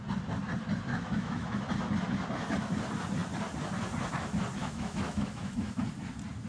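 Exhaust of a GWR Castle class four-cylinder 4-6-0 steam locomotive working hard up a steep bank: fast, even beats about five a second over a steady low rumble, growing fainter towards the end as it pulls away.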